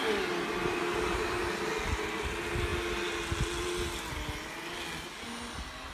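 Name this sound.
vehicle engine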